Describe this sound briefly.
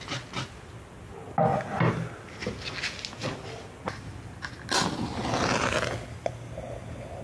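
Tin cans of a homemade fog machine knocking and scraping as they are handled and set on a wooden floor, with a few sharp knocks.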